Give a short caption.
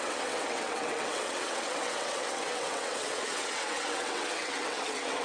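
A pack of NASCAR Nationwide Series stock cars' V8 engines running past on the track as a steady loud drone.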